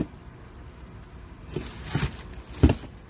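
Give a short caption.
Unpacking noises: a glass cooker lid and non-stick pot being handled in their cardboard box.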